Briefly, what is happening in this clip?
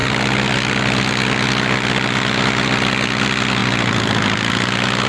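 Light aircraft piston engines and propellers running at taxi power as the planes taxi past one after another. The engine note swells and fades as each aircraft goes by.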